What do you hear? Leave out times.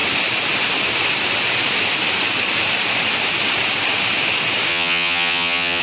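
Steady rush of a broad, many-tiered waterfall cascading over limestone terraces, an even, unbroken roar of water.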